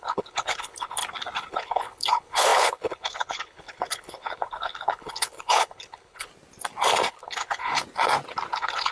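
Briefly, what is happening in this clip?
A person chewing close to the microphone while eating malatang noodles and fish tofu: a dense run of small wet mouth clicks, broken by a few louder, crunchier bites.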